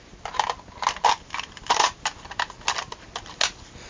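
Irregular light clicks and taps of objects being handled and the camera being moved, with two sharper clicks, one about two seconds in and one near the end.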